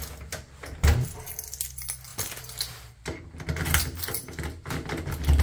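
Keys jangling and clicking as they are tried in an interior door's lock and the doorknob is worked, with a few dull thumps; the lock does not open.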